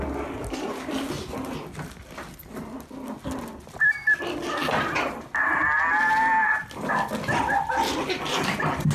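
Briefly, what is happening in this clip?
Maltese puppies scuffling in play.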